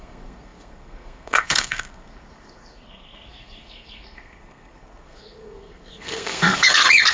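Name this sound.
chicken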